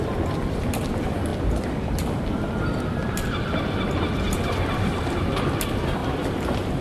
Street atm
Pedestrian street in Birmingham, UK. You can hear the seagulls. Recorded with Zoom H5.
city, field-recording, street